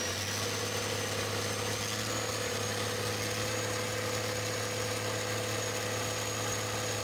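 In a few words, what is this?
diesel engine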